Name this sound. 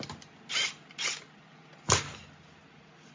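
power drill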